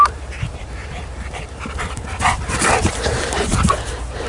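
A single steady whistle note cuts off just after the start, followed by a large husky-type dog panting as it runs through grass and brush.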